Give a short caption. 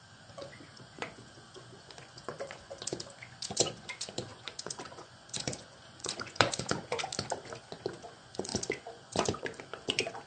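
Deep-frying oil heating in a frying pan, crackling with irregular sharp pops of spitting oil over a faint hiss.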